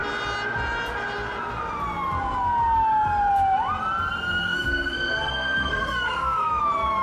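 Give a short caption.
Emergency vehicle sirens, more than one sounding at once, in slow rising and falling wails.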